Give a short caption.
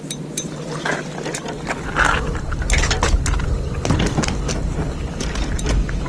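Wind rumbling on the microphone and water washing against jetty rocks, with many scattered sharp clicks.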